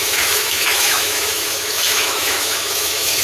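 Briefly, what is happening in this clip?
Water running steadily from a handheld shower head in a tiled shower, with a few brief louder splashes.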